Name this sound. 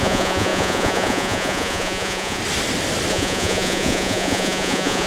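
ocean surf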